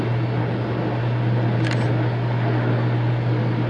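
Steady low hum with an even hiss under it: background room and recording noise. A single short click comes about halfway through.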